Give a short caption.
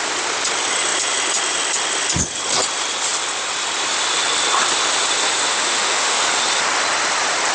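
Heavy rain falling steadily.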